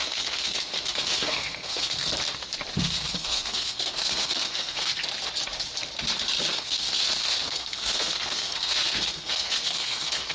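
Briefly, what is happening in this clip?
A litter of 3½-week-old Labrador retriever puppies squeaking, whimpering and grunting continuously as they scramble and wrestle, with a steady crinkle of newspaper under their paws.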